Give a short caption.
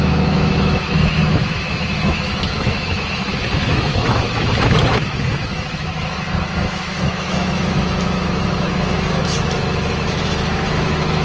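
Fishing boat's engine running steadily with a low hum.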